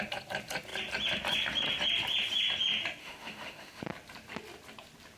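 A wooden churner twirled between the palms, mashing cooked spinach greens in a stone kal chatti: rhythmic churning strokes, about four a second, that stop about two and a half seconds in, followed by two light knocks.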